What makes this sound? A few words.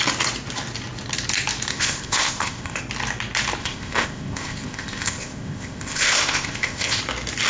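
card pack wrapper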